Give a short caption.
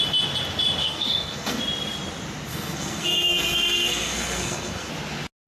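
Steady road traffic noise with a low hum.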